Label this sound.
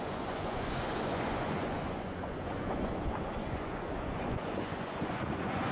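wind and surf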